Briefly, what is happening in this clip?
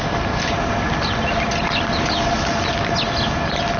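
Outdoor ambience: small birds chirping in short, repeated falling notes over a steady low rumble and a faint constant whine.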